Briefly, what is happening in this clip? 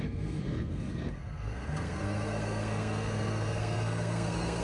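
Turbodiesel V8 Duramax pickup on a drag-strip starting line, its engine held at steady revs while a turbo whine climbs in pitch.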